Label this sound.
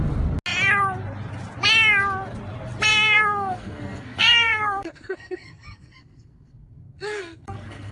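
meow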